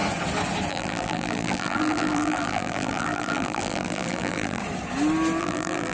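Cattle mooing: three calls, two short ones about two and three seconds in, then a longer one near the end.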